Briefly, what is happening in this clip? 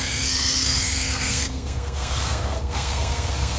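Kraft paper rubbing and rustling against a foam board as a cut-out paper template is handled and smoothed flat.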